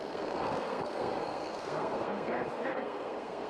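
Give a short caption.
Small glow-fuel RC model airplane engines running flat out in flight, a loud, steady buzz mixed with heavy wind noise on the microphone.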